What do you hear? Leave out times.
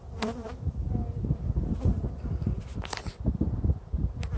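Honeybees buzzing close around an open hive, the hum swelling and fading in loudness. A few short, sharp clicks are scattered through it.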